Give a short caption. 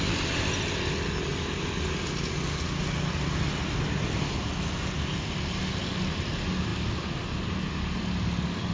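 Town road traffic: cars and motor scooters passing one after another, each swelling and fading, over a steady low rumble.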